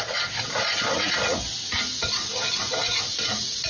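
A metal spoon scrapes and stirs in a large aluminium pot of sizzling butter and olive oil, working loose the browned bits stuck to the bottom. Quick scraping strokes fill the first second and a half, then mostly a steady sizzle with an occasional clink of the spoon.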